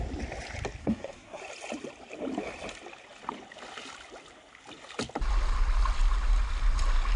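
Kayak paddle strokes on calm river water, with a few light knocks and splashes. About five seconds in, this gives way suddenly to the steady rush of water through river rapids, with a heavy low rumble on the microphone.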